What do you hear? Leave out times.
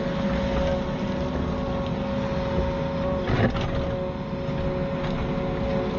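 Mini excavator engine running at a steady throttle, with a steady whine over the rumble and a couple of short knocks from the machine working.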